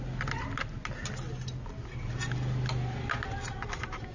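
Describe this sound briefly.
A string of sharp plastic clicks and knocks as AA batteries are pressed into a toy RC car's battery compartment, its plastic cover is snapped shut and the car's plastic body is handled and turned over.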